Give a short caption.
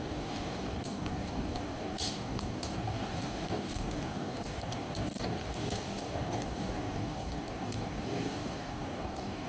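Metal lock picks working the pins of an Assa 700 pin-tumbler cylinder: sharp, faint metallic clicks and ticks.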